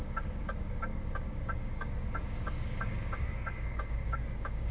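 Heard from inside a truck cab: the Scania's diesel engine idling with a low steady rumble, and a turn-signal relay ticking about three times a second. The rumble swells near the end as another lorry passes close alongside.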